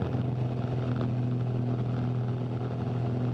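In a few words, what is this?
motorcycle engine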